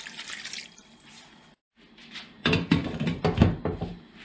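Water poured from a steel saucepan onto raw diced pork in a stainless stock pot, splashing for about a second. After a short break comes a louder run of clinks and knocks as the glass lid goes onto the steel pot.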